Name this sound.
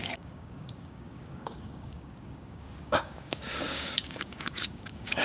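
liquid pouring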